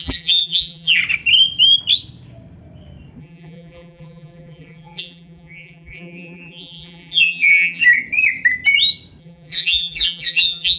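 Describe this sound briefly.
Black-breasted Oriental magpie-robin singing loudly in repeated bursts of rapid chirps, whistled glides and harsh clicking notes.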